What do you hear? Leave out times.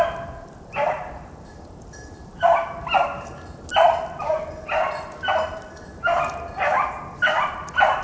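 A beagle baying as it runs a rabbit's trail.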